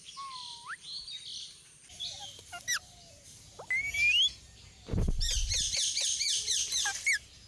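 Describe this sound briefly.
Indian ringneck parakeets calling: short, shrill squawks in quick runs of two to four.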